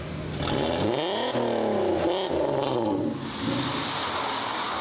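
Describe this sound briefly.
Modified Volkswagen Golfs accelerating hard, their engine revs climbing and falling several times as they pull through the gears and pass.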